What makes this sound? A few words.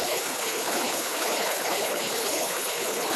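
subway train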